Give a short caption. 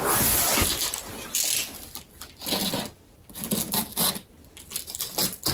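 Cardboard boxes of carpet tiles being shifted and handled, with irregular scraping and rustling of cardboard.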